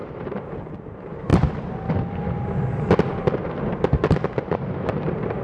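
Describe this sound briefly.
Aerial fireworks display: shells bursting in a continuous run of sharp bangs, several in quick succession at times, over a steady rumble.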